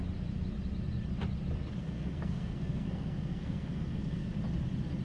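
Toyota FJ Cruiser's 4.0-litre V6 running at a steady low idle, a continuous low rumble, with two faint clicks about a second and a half and two and a half seconds in.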